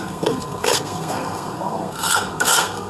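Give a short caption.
Notched trowel scraped through fresh thinset mortar on a wall, combing it into ridges.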